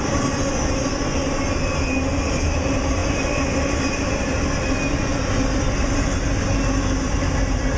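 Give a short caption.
Double-stack intermodal freight train's container-laden well cars rolling past, steel wheels running on the rails in a steady, unbroken noise.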